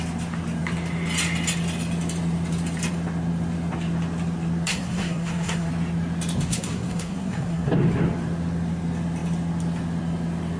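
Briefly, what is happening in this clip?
Bicycle spokes clicking and ticking against each other and the rim as they are threaded into a 36-spoke front wheel being laced.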